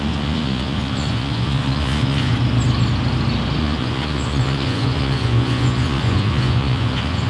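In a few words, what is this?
engine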